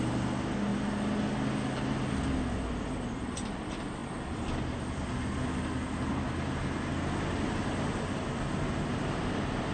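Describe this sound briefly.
1979 Ford F150 pickup heard from inside the cab on the move.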